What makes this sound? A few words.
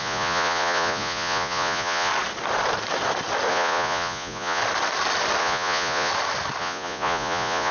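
skis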